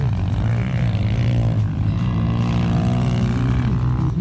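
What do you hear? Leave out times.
Motocross bike engines running hard on a dirt track, their pitch rising and falling as the riders rev and shift through the gears.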